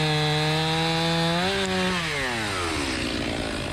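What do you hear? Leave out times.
Two-stroke chainsaw cutting through a cherry log at high revs under load, its pitch sagging and lifting as the chain bites.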